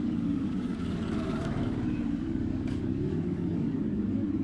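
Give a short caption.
Revolt RV400 electric motorcycle ridden slowly over a rutted, muddy road: a low, wavering hum that rises and falls in pitch with the throttle, over a steady rumble of the ride.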